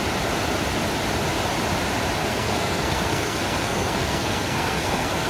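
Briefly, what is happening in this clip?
Small creek cascading in white water over rocks: a steady, unbroken rush of water.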